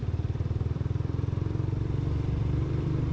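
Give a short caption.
Motorcycle engine running during a ride, a steady low drone.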